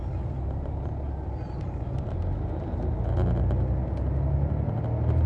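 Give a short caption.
Detroit Diesel Series 60 inline-six diesel of a 2002 MCI D4000 coach running under way, heard from the rear seats.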